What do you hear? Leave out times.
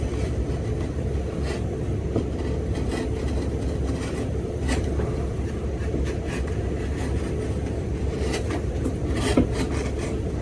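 Steady low hum of shop machinery, with faint, scattered scrapes and ticks of a knife scoring a leather shoe sole to hand-cut a half-sole splice line.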